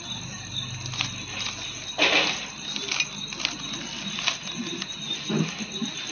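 Stickerless 3x3 Rubik's cube being turned by hand: light plastic clicks as the layers snap round, with two louder clacking turns, one about two seconds in and one near the end.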